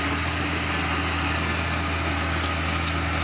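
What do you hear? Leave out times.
Komatsu motor grader's diesel engine running steadily under load while its blade pushes and spreads crushed stone, with a constant scraping, grinding noise from the rocks.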